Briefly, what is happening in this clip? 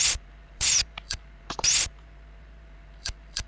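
Interface clicks from scrolling through XBMC's Navi-X menu lists.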